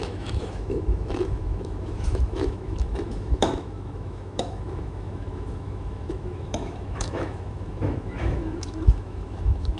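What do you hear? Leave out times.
Eating sounds: a metal spoon clinking against a small glass bowl and plate, with biting and chewing on a bread roll.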